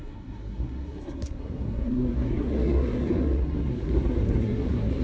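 2021 GMC AT4 pickup's engine revving hard over a low rumble during a burnout on dirt. The revs climb about two seconds in, dip briefly, and climb again near the end.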